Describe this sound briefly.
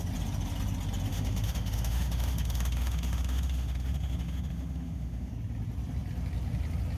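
Cars driving slowly past one after another, engines running with a deep, low exhaust note: a Chevrolet SS sedan, a square-body Chevrolet C10 pickup and a Dodge Viper.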